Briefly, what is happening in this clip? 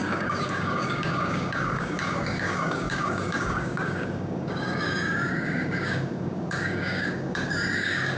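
Metal teaspoon stirring in a porcelain cup, scraping round the bottom and sides, with frequent light clinks of the spoon against the cup.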